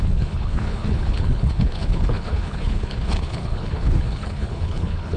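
Wind buffeting the microphone in uneven gusts as a low rumble, with a loose shirt flapping close by.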